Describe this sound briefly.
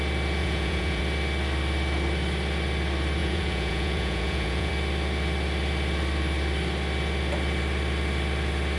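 Volvo MW500 cold planer's diesel engine running steadily at constant speed while its hydraulics raise the loading conveyor.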